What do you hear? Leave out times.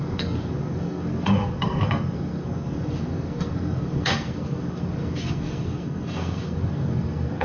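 Steel connecting rods and pistons clinking and knocking as they are loaded into and lifted out of an induction rod heater and pin-fitting fixture.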